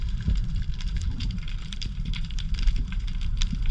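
Underwater reef crackle: dense, irregular clicking of snapping shrimp, over a steady low rumble of water moving past the camera housing.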